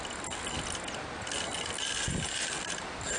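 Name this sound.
fishing reel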